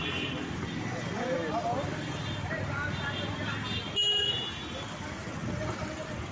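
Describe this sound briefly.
Street traffic rumbling steadily.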